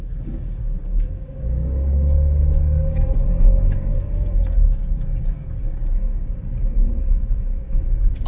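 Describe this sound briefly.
Car cabin sound while driving slowly: a steady low engine and road rumble with a faint steady hum.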